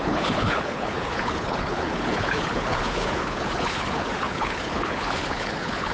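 Mountain stream water rushing steadily, with a few short sharp sounds over it, the clearest about half a second in.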